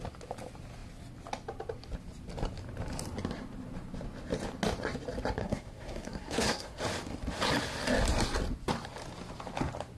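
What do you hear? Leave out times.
A toy train's cardboard gift box and its plastic-wrapped inner tray being handled and opened.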